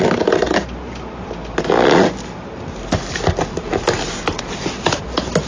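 Scissors cutting a cardboard parcel open: dense scraping and crackling at first, a short loud rip about one and a half seconds in, then a run of sharp, irregular clicks and crinkles as the packaging is handled.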